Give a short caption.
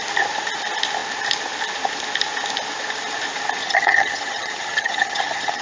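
Underwater ambience picked up by a submerged camera: a steady bubbling hiss broken by sharp clicks and knocks at irregular intervals, about six loud ones over the stretch.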